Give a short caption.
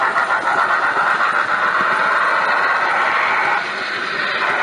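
HO-scale model train running: wheels rolling along the rails with a fast, steady clatter, mixed with the running sounds of a sound-equipped Broadway Limited steam locomotive.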